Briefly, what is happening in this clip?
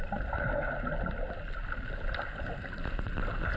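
Muffled rushing and gurgling of water around a submerged camera while snorkeling, rising and falling unevenly with the swimmer's movement.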